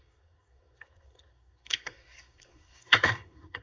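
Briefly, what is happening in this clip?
Scattered short clicks and knocks of small hand tools being handled on a wooden bench: carburetor adjustment screwdrivers with plastic handles and metal shafts.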